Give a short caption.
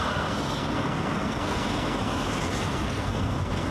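Small street motorcycle's engine running at a steady cruise right alongside, over road and wind noise.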